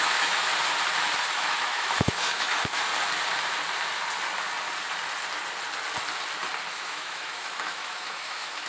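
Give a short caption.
Chopped taro leaves sizzling in hot mustard oil in a kadhai.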